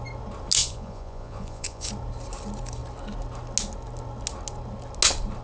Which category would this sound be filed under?
Sound effects > Objects / House appliances